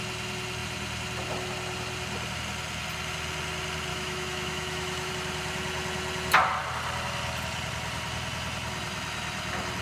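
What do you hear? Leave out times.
Truck engine idling steadily.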